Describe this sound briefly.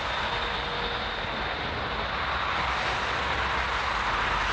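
Airbus A380 airliner's four jet engines running on the runway: a steady rumble with a thin high whine over it.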